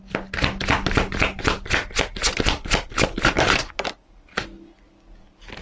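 Tarot cards being shuffled by hand: a quick run of soft card slaps, about four or five a second, that stops about four seconds in, followed by a couple of single taps as cards are laid down.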